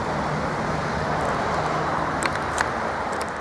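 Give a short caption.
Motorcycle engines running at low speed as two touring motorcycles ride across a railroad grade crossing.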